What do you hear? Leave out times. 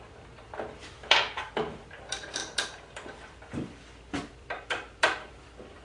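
Irregular clinks, taps and clatters of hand tools and bolts against an aluminium carriage plate as it is bolted onto the CNC router's gantry.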